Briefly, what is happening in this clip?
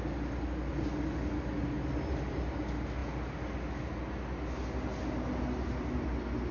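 Inside an MTR M-Train carriage running underground.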